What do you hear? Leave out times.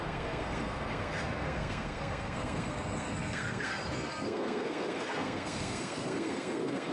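Scania truck on the move: continuous engine and road noise that swells a few times, with several sharp clicks.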